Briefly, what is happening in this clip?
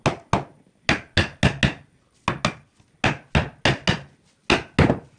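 Wooden mallet knocking the top rail of a pallet-wood chair back down onto its uprights: about twenty sharp wood-on-wood blows in quick groups of two or three.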